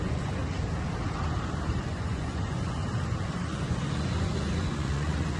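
An engine running steadily: a continuous low rumble that stays even throughout.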